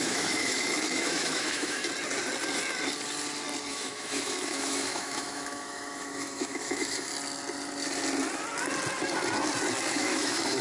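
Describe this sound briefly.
Landxcape 790 robotic lawn mower working through tall weeds: a steady electric motor hum whose pitch wavers up and down as the load changes.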